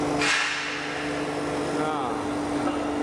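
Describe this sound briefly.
Foam-cutting machine running as it slices memory foam into thin sheets: a steady electric-motor hum with a strong even tone and a rattling clatter from the machine.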